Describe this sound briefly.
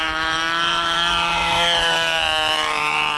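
Radio-controlled model airplane's small engine running at a high, steady buzz at full throttle.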